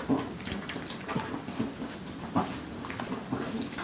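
Six-week-old Bichon Frise puppies nursing: irregular wet suckling and smacking noises.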